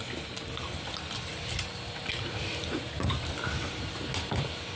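A handful of light, scattered clicks and taps from a metal cookie-dough scoop working against a mixing bowl as dough is scooped out.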